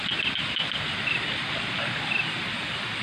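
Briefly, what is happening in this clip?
Night insects such as crickets chirring steadily.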